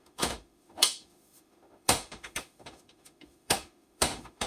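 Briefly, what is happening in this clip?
Plastic front bezel of an HP Slimline 290 desktop being pried off the metal case: a string of irregular sharp clicks and knocks as the clips are worked.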